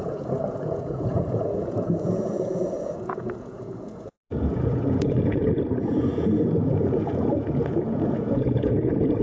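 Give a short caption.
A scuba diver's breathing through a regulator as heard on an underwater camera.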